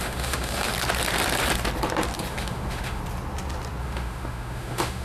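Clear plastic zip bag crinkling and rustling as rubber model tires are taken out by hand and set down on a cutting mat, busiest in the first two seconds, with a single sharp click about five seconds in.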